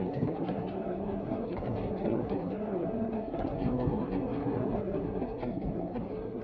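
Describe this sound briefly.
Small 15-inch-gauge steam locomotive, the railway's 0-4-0 engine the Bug, giving one short whistle after a steady hiss that stops abruptly.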